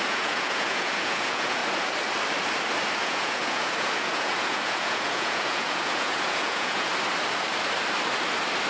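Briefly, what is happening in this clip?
Steady rush of water, an even hiss that does not change.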